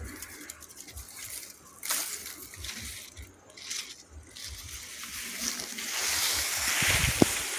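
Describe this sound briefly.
Ripe rice plants rustling as someone pushes through the crop, with soft footfalls.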